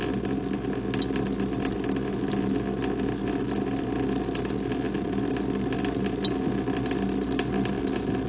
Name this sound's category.
Sound effects > Objects / House appliances